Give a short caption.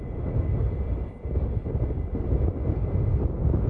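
Jet airplane engines producing a steady low rumble.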